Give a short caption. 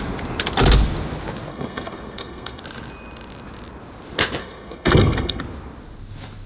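A bunch of keys jangling and a key turning in a front door's lock.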